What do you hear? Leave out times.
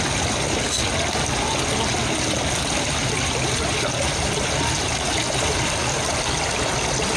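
Water trickling steadily in a stone basin where flower heads float. Faint voices sound in the background.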